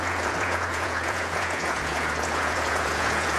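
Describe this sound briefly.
Congregation applauding steadily for the newly married couple.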